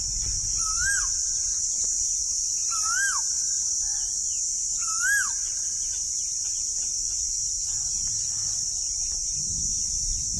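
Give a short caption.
A bird calling out in the open.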